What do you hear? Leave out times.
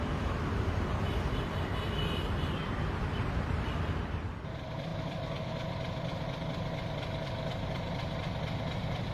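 Diesel-hauled passenger train running.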